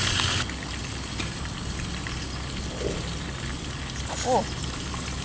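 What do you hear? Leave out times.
Food frying in a pot on a portable gas camp stove.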